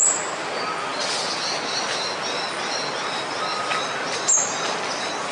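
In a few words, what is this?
bird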